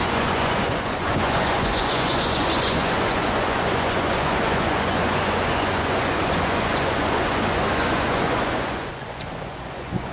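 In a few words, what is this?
stream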